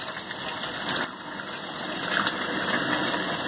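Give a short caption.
Tap water running through a dishwasher spray arm and streaming out of its jet holes, splashing steadily into a stainless steel sink as the jets are flushed and checked for blockages.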